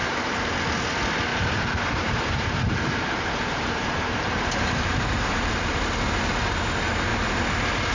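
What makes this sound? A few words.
locomotive engine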